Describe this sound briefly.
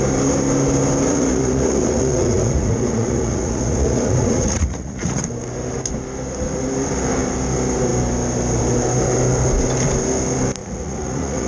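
River jet boat's engine running hard under way, its pitch rising and falling with the throttle, over the rush of water under the hull.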